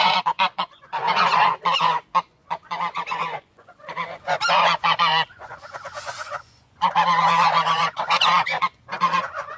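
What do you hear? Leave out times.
A flock of white domestic geese honking and chattering in overlapping bursts, with short pauses between them.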